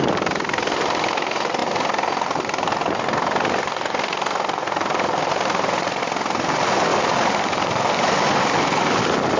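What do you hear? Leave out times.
CH-53E Super Stallion heavy-lift helicopter, its rotors and three turboshaft engines running close by as it hovers low: a steady, dense rotor noise.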